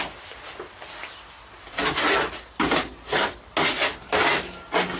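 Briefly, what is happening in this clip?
Mortar being scooped and scraped by hand in a steel wheelbarrow.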